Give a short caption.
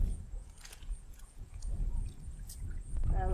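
Water sloshing and splashing around legs wading a shallow stream, over a low, gusting rumble of wind on the microphone, with a few short splashes or knocks.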